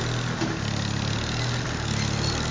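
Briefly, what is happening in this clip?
Heavy farm machine engine running steadily under load.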